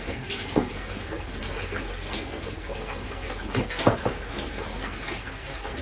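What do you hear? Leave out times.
Steady hiss of rain, with spoons and forks clinking on plates now and then during a meal.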